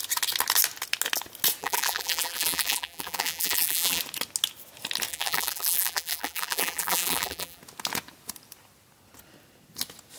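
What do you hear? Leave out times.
Foil wrapper of a Pokémon Sword & Shield Battle Styles booster pack being torn open by hand and crinkled as the cards are pulled out.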